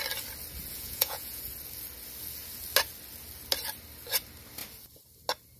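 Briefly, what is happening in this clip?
Stir-fried noodles sizzling in a wok as a metal ladle and tongs toss them, with sharp clacks of metal on the pan.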